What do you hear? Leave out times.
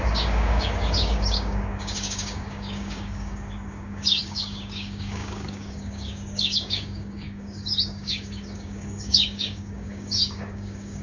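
Sparrows bathing in a shallow birdbath: their wings splash and flutter in the water, with frequent short chirps throughout.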